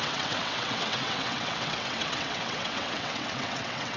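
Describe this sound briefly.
OO-scale model trains, an InterCity 125 HST set among them, running on the layout's track: a steady rushing hiss and rumble of wheels on rails and model motors, with a faint steady high whine over it.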